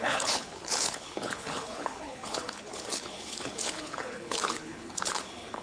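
Footsteps on a path, irregular steps about two a second at most, with people talking in the background.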